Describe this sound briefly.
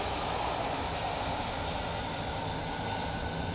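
Hamburg U-Bahn train pulling away into the tunnel from an underground station. Its running rumble carries on steadily, with the higher part of the sound slowly fading as it goes.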